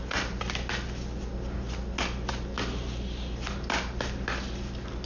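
Tarot cards being handled and drawn from the deck, heard as scattered light taps and clicks, a dozen or so at uneven intervals, over a faint steady low hum.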